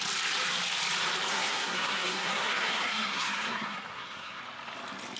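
Chilled wort pouring from a stainless steel brew pot into a plastic fermenter bucket: a heavy splashing gush that starts suddenly and tapers off over about five seconds as the pot empties.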